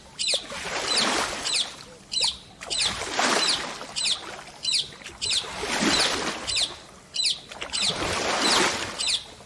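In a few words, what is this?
water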